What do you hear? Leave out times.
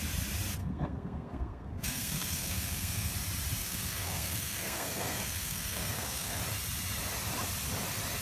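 Compressed-air spray gun hissing as hyper chrome paint is sprayed onto a motorcycle body part. It runs in long, steady passes broken by brief stops where the trigger is let go.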